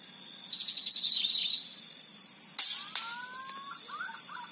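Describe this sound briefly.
Songbirds calling.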